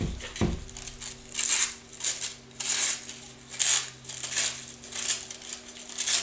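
Collage tissue paper being handled and torn: a rhythmic run of short, scratchy rustles, about two a second, after two soft thumps near the start.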